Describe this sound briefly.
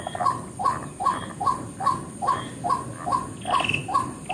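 White-breasted waterhen calling.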